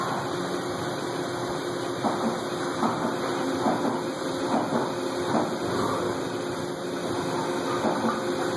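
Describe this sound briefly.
Haas CNC mill cutting a metal plate with a small end mill under flood coolant: a steady spindle hum with two held tones, the hiss and splash of the coolant jet, and irregular sharp ticks from the cut.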